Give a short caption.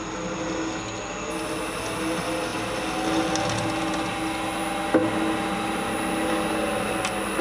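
Bench drill press running and drilling a small hole in a part clamped to an aluminium drilling jig.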